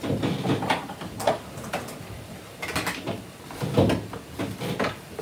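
Handling noises as a guitar and its cable are set up: irregular clicks, knocks and rustles, with a louder knock about four seconds in.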